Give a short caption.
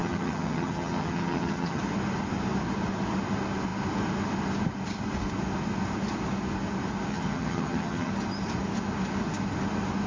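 Cabin noise of a Boeing 757-200 taxiing, its Pratt & Whitney PW2037 turbofans at idle: a steady hum with a low drone, heard from inside the cabin. A few faint clicks and rattles come through here and there.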